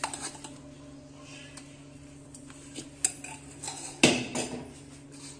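Metal spoon scraping and clinking against an aluminium pressure cooker as cooked rice is scooped out, a few scattered light clicks over a faint steady hum, with a louder clatter of steel dishes about four seconds in.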